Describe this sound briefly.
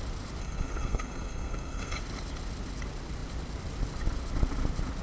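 Scattered clicks and scrapes of a cord stringer and fishing gear being handled on wet riverbank rocks, over a steady low rumble.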